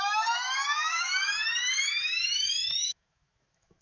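Trap FX sample (fx3.wav) previewed from FL Studio's browser: a riser that sweeps steadily up in pitch for about three seconds, then cuts off abruptly.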